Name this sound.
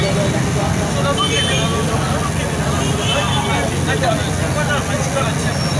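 voice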